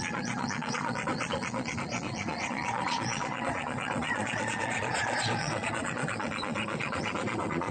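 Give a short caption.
Dog panting rapidly and evenly close by.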